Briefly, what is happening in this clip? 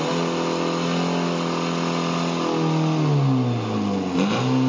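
Isuzu D-Max 3.0-litre turbo diesel drag truck's engine revved hard through a rear-tyre burnout, with the rear tyres spinning.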